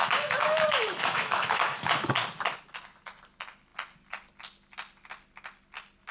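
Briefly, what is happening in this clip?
Applause at the close of a talk.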